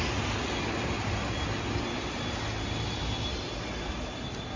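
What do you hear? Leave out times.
Road traffic passing.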